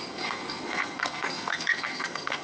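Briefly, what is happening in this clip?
Irregular clicks, taps and short scrapes of a thin metal tool on the solder joints of an amplifier's circuit board.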